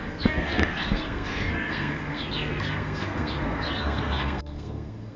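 Small birds chirping again and again in short, quick calls over steady outdoor background noise, with a couple of handling bumps about half a second in.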